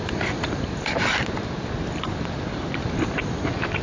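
A person quietly biting into and chewing a mouthful of steak, with scattered small clicks and a short rustle about a second in.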